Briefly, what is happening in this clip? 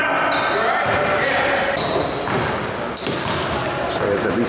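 Indoor basketball game sounds in a reverberant gym: indistinct voices of players and spectators echoing in the hall, with a basketball bouncing on the hardwood floor.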